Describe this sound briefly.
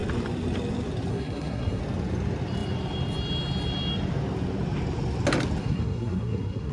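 Busy street ambience: a steady rumble of road traffic.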